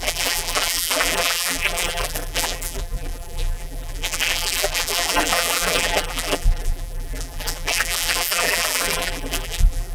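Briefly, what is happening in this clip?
Foil trading-card pack wrappers being torn open and crinkled by hand, one pack after another.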